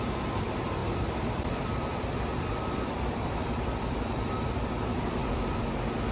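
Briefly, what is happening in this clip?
Articulated city bus driving slowly past in a covered bus interchange.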